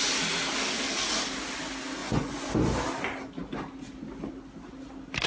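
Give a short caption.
Padded fabric carry bag dragged and lifted out of a cardboard box.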